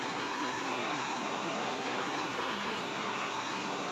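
Steady rush of a mountain river's rapids pouring over rocks.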